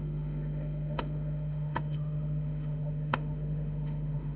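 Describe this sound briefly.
A pry tool clicking against the opened frame and parts of a Nokia Lumia 930 phone as it is levered at.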